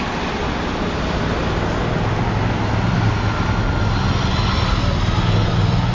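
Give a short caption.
Road traffic passing: a steady low engine hum from cars and motorbikes that swells as vehicles go by.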